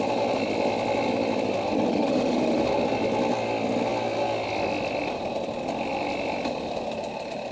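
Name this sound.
dirt bike engine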